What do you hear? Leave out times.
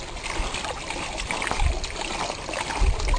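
Water trickling and pouring from a pipe outlet into the plastic-cup buckets of a small homemade garden-pond water wheel.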